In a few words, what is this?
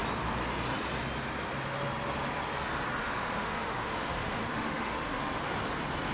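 traffic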